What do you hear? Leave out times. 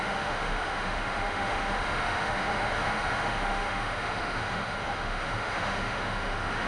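Snowmobile engine and track running steadily at trail cruising speed, heard from the rider's seat.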